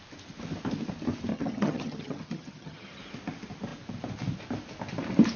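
Puppies' paws pattering and scrabbling on a bare wooden floor as they play: many quick, irregular taps. The taps are busiest about half a second in and again near the end.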